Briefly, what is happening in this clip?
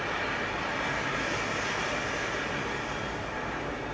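Steady, even rushing noise with a low rumble and no clear pitch.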